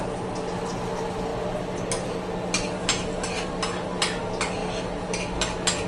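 A utensil scraping and tapping in a nonstick frying pan as eggs are scrambled, over a low steady sizzle. The strokes start about two seconds in and come irregularly, two or three a second.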